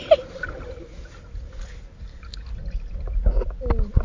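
Underwater sound picked up by a submerged camera: a muffled low rumble of moving water with scattered small clicks and gurgles, growing louder near the end.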